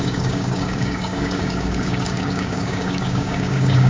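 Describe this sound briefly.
Pot of meat and potato curry simmering on a gas stove, the gravy bubbling steadily over a low hum.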